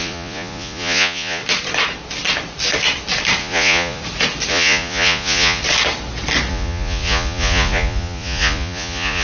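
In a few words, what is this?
spray bottle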